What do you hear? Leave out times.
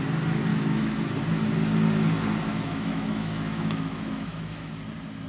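An engine running steadily.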